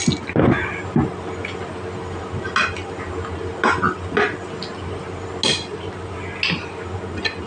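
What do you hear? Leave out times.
Dishes and eating utensils clinking and tapping on a table during a meal: about a dozen sharp, irregular clinks and light knocks.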